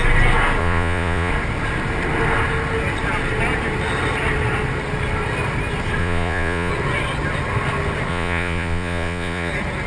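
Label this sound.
airplane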